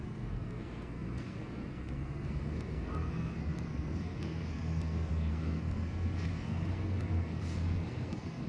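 Low rumble of road traffic, swelling from about one and a half seconds in and falling away near the end, like a heavy vehicle passing.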